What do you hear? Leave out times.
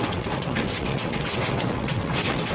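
Hail and heavy rain drumming on a car's roof and windscreen, heard from inside the cabin.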